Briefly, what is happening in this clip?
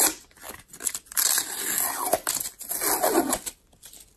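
Tape being peeled off a stack of rigid plastic card top loaders in several rasping pulls.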